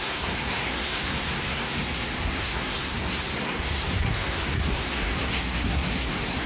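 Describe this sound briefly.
Steady heavy rain of a tropical storm falling on a lawn and patio roof, with a few low rumbles swelling up now and then.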